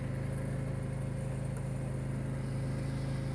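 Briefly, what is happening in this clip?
John Deere X540 lawn tractor's engine running steadily at a constant speed as the tractor pushes snow with a front plow blade.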